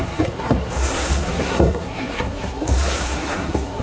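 Hands working a very thick bread dough together in a stainless steel bowl: soft squishing and rustling of flour in slow waves, with a few light knocks.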